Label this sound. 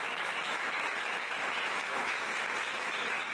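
audience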